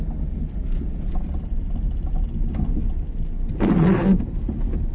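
Steady low rumble, with a brief louder noisy burst about four seconds in.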